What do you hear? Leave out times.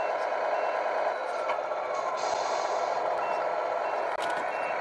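Tamiya MFC-01 sound unit in an RC Globe Liner truck playing a simulated diesel engine running.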